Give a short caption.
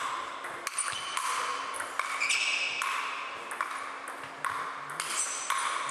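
Irregular sharp clicks of a ping pong ball striking sandpaper-faced hardbat paddles and bouncing on the table, ringing in a large hall.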